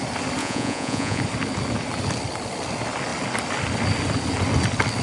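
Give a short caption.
Mountain bike rolling fast down a dry dirt trail: knobby tyres crunching over dirt and loose gravel, the bike rattling over bumps, with wind on the microphone.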